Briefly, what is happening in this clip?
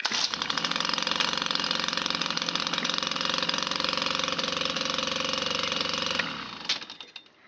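Sachs Saxonette bicycle auxiliary engine, a small two-stroke, firing in two short bursts.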